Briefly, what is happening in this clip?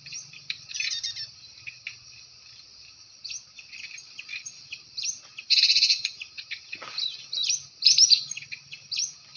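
Cinereous tits (gelatik batu) calling: many short, high chirps and quick trills coming in bursts.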